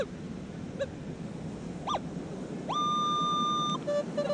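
Minelab Equinox metal detector signalling a target: a steady high beep held for about a second a little past halfway, then several short lower beeps, as the coil sweeps the sand. A few brief chirps come earlier, over a steady surf-and-wind hiss.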